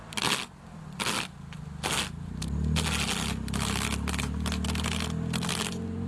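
Duct tape ripped off the roll in repeated loud strips as it is wound around a basketball. A steady low hum starts about two seconds in and runs under the last strips.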